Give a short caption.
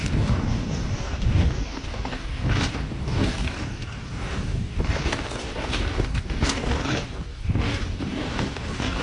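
Wind rumbling on an action camera's microphone as a mountain bike rides fast down a rocky dirt singletrack, with frequent irregular clacks and rattles from the bike and tyres over rocks.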